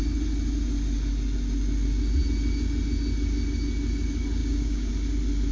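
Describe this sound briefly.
Steady low rumble of a car engine running.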